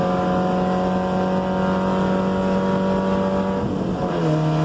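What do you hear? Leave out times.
1990 NA Spec Miata's 1.6-litre four-cylinder engine heard from inside the car, pulling hard.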